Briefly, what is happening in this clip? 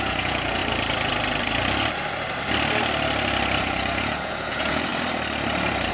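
Massey Ferguson 1035 tractor's three-cylinder diesel engine revving hard under load as the rear wheels spin in loose sandy soil with a seed drill hitched behind; the pitch rises and falls repeatedly.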